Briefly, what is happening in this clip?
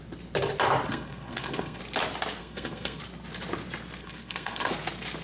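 Foil wrapper of a Bowman Signatures football card pack crinkling and tearing as the pack is opened, in several short irregular bursts.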